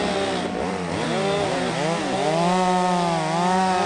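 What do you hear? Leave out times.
Stihl MS231 two-stroke chainsaw revving up and down over and over as it cuts branches off felled pine trunks, falling back toward idle between cuts.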